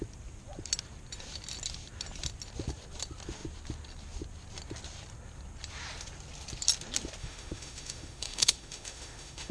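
Irregular light knocks and clicks, with two sharp, louder clacks in the second half.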